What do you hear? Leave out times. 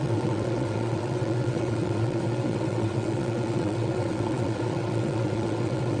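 Lathe motor running at a steady speed with a constant hum, as a wet sanding pad is held against the spinning resin pen blank.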